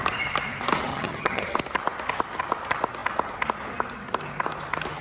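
A few people clapping with quick, irregular sharp claps, with voices in the background.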